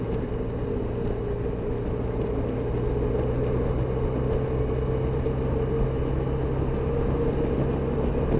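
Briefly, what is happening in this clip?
Motor scooter's engine running at a steady cruising speed, a constant drone under even wind and road noise.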